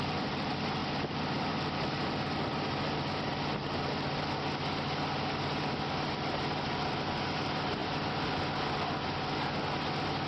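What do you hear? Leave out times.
Tow boat's engine running steadily at constant pulling speed, heard from aboard, over an even rush of water and wind.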